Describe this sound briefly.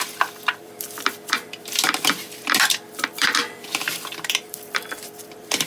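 Seasoned mutton being scooped by gloved hands from a glass bowl into a metal pot: irregular clinks, taps and soft knocks of meat, bowl and pot.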